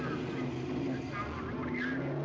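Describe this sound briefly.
Car engine held at high revs during a drag-strip burnout, spinning the rear tyres to heat them, with a steady, slightly wavering note over tyre noise.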